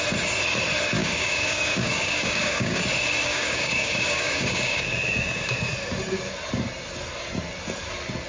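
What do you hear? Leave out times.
A small electric motor running with a steady whine, with irregular knocks and clatters over it.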